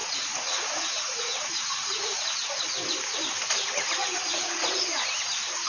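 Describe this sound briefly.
Small birds chirping again and again over a steady high-pitched hiss.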